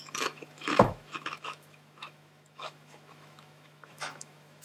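A woman bites and chews a Doritos tortilla chip: a few irregular crunches in the mouth, the loudest about a second in.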